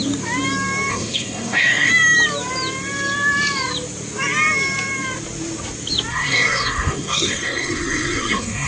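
A cat meowing over and over, a string of drawn-out meows, each rising and then falling in pitch, about one a second.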